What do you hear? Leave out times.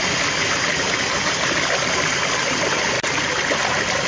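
A small rocky stream running steadily, water spilling over stones in a little cascade into a shallow pool.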